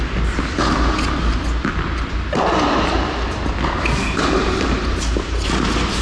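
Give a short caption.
Tennis rally in an indoor hall.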